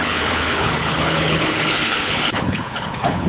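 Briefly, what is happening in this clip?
Roadside traffic noise.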